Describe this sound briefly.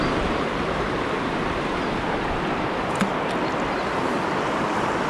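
River water rushing steadily past, an even hiss.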